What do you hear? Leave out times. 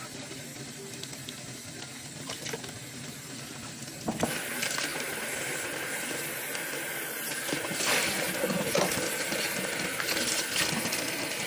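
Kitchen tap running into a stainless steel sink as shrimp are rinsed.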